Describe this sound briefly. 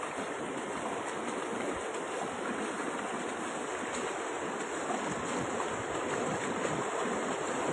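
Fast-flowing muddy floodwater pouring across a road: a steady rushing noise that grows gradually a little louder.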